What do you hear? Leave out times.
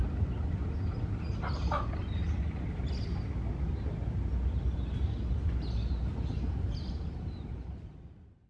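Steady low rumble of a diesel locomotive running in the distance.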